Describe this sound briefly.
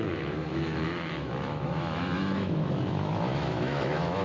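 Several motocross bikes' engines revving up and down as riders come through a turn, the pitch rising and falling with throttle and gear changes.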